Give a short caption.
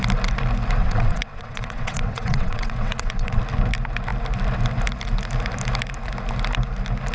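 Car driving on a wet road in the rain, heard through a camera mounted outside where raindrops hit the lens. A steady low rumble runs under a constant hiss of tyres on wet pavement, with many small ticks of raindrops striking the camera.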